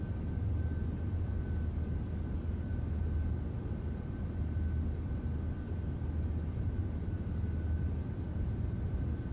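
Steady low hum with an even hiss, and a faint high-pitched tone that fades in and out every second or two.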